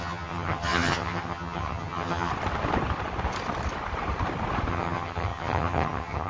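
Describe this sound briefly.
Wind rushing and buffeting over the microphone of a moving electric motorcycle, with road noise beneath, steady throughout.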